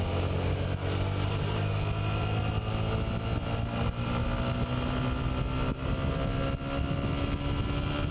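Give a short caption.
Stock Yamaha R15's single-cylinder four-stroke engine running at about 90 to 100 km/h, heard from the handlebar-mounted camera, its pitch rising and falling slowly as the throttle changes.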